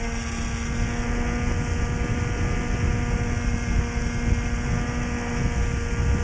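Electric motor and 7-inch propeller of a small foam FPV plane, heard through its onboard camera's microphone in flight: a steady whine with rumbling wind noise under it.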